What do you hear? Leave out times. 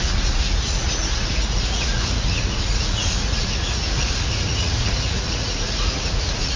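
A dense, unbroken chorus of many birds chirping and calling in the trees, with a steady low rumble underneath.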